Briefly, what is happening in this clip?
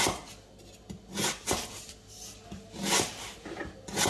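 A cleaver slicing lemongrass stalks into thin rings on a wooden chopping board.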